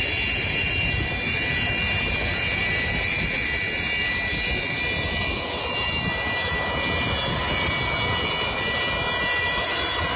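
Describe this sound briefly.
Antonov An-225's six D-18T turbofan engines running steadily at taxi power: a high, even whine over a broad rushing noise.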